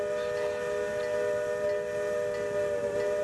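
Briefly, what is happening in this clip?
ALCO S2 switcher locomotive's air horn sounding a steady chord of several notes in about seven long blasts, broken by short gaps.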